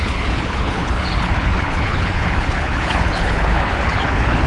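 Steady outdoor background noise: a low, unsteady rumble under an even hiss, with no distinct events.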